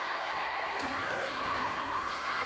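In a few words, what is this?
whistle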